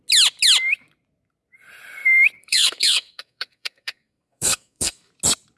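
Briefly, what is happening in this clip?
Indian ringneck parakeet calling. It gives short, loud screeches that sweep steeply down in pitch, mostly in pairs, with runs of short sharp clicks between them.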